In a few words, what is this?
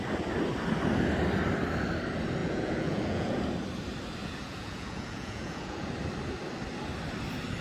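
jet aircraft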